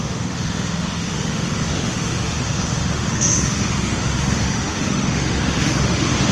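Steady outdoor background noise, a low rumble under an even hiss, with a few brief high chirps, the clearest a short rising chirp about three and a half seconds in.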